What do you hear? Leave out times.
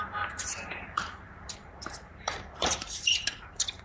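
Tennis balls struck by rackets and bouncing on a hard court during a rally: a series of sharp, separate pops and taps, some near and some distant.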